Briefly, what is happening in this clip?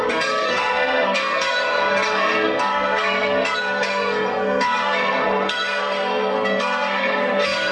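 Several electrically swung church bells from a five-bell concerto tuned in A ring together in a full peal. Their strokes come thick and overlapping, keeping up a continuous ringing.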